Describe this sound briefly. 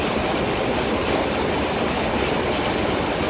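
River-crossing cable car running along its overhead cables, a steady mechanical rattle and rumble.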